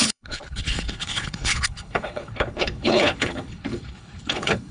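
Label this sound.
wire brush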